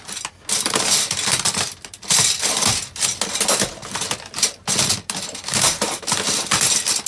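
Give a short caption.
White disposable plastic spoons and forks cracking, snapping and clattering as feet in fuzzy socks stamp on and crush them, in dense bursts of sharp clicks with short pauses between steps.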